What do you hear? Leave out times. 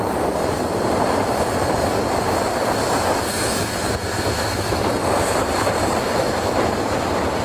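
Steam locomotive, the Bel-Del's 2-8-2 Mikado #142, working along with its passenger cars, heard from a vehicle driving alongside. It is a steady, even rumble and rush mixed with the vehicle's own road noise, with no clear beat.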